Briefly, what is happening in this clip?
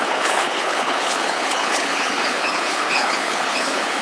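Two cats fighting.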